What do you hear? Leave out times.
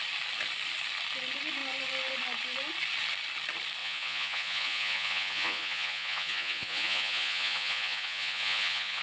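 Cut okra sizzling steadily in hot mustard oil in an aluminium kadai, stirred with a spatula, with a few light clicks of the spatula against the pan.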